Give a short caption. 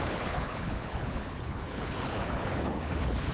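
Small waves breaking and washing up a pebbly shore in a steady rush, with wind buffeting the microphone.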